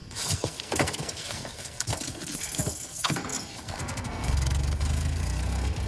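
A vintage car: a run of clicks, knocks and rattles, then about four seconds in its engine comes on and runs with a steady low hum.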